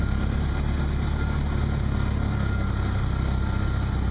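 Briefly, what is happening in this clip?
Small engine of an off-road vehicle running steadily at low, even speed while riding along a dirt trail.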